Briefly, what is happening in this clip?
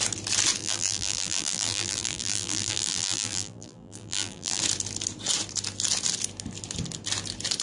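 Cellophane lollipop wrappers crinkling in bursts as the wrapped lollipops are handled and set down.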